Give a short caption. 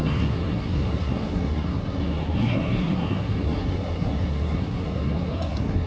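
Steady low drone of tyre and engine noise inside a car cruising at freeway speed.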